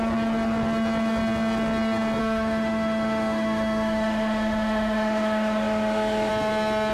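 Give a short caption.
Onboard sound of a Formula Mazda race car's rotary engine held at high, nearly constant revs at full throttle, with wind buffeting the microphone.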